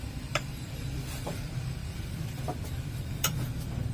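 A handful of short, sharp knocks and clicks, about one a second, from work in a truck's engine bay, over a steady low hum.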